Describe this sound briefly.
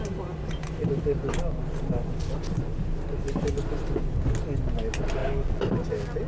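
Boarding chatter in an ATR turboprop's cabin at the gate, engines not yet running: a low murmur of passengers' voices over a steady low hum, with a few sharp clicks and knocks scattered through it.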